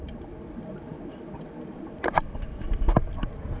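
Muffled underwater sound heard through a camera's waterproof housing: a low rumble with scattered sharp clicks and knocks, growing louder about halfway through.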